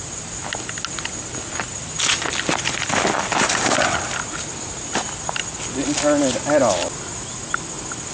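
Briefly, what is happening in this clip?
Steady high-pitched insect chirring outdoors.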